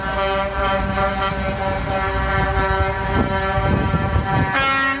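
Truck air horns on concrete mixer trucks sounding a long held chord over the low rumble of the trucks' engines, then a few short blasts near the end.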